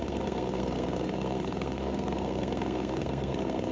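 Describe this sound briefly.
Supmix 62 cc two-stroke chainsaw running steadily at idle, loud, with the idle set a bit high.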